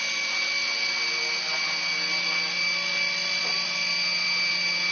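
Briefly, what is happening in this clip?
Walkera 4F200LM electric radio-controlled scale helicopter flying close by: a steady, high-pitched whine of its electric motor and spinning rotor.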